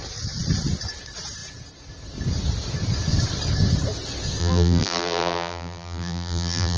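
Wind buffeting the microphone while walking through tall dry grass, then a single shotgun shot about five seconds in. The sound cuts off abruptly just before the end.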